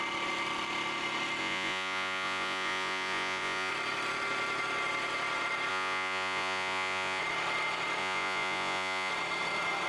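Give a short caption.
CNC wood lathe turning a wooden baseball bat blank: a steady machine whine with several held tones over the noise of the cutter shaving the spinning wood.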